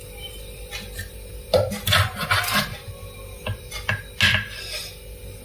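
A wooden ladle knocks and scrapes against a clay pot while scooping curry, about one and a half seconds in. A single sharp knock follows a little over two seconds later.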